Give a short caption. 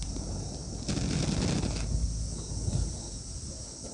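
Cloth of a monk's robe rustling in three brief bursts as he moves his hands from a palms-together pose, over a faint steady chirring of crickets.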